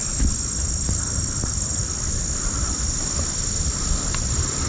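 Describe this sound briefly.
Insects buzzing steadily in a high, even drone.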